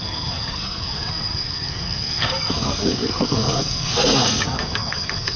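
Fishing rod and spinning reel being handled: rustling and a breathy hiss, then a quick run of light clicks, over a steady high-pitched drone of night insects.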